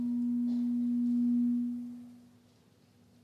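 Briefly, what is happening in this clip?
Feedback from a handheld microphone through a PA system.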